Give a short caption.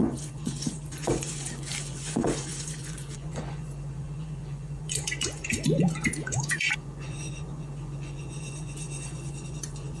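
Wet squishing and slapping of a gloved hand rubbing ginger-garlic paste over raw duck skin in a glass baking dish.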